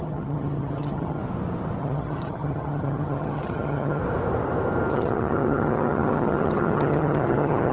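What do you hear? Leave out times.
Boeing 777-200's twin turbofan engines at takeoff thrust as the airliner lifts off and climbs away.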